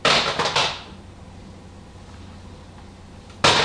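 Plastic Blu-ray cases being handled: a quick rattle of several clacks about a quarter second in, then a single sharp clack near the end.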